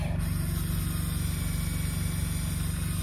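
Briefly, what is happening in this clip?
Radio-controlled model excavator working its arm: a steady low mechanical hum.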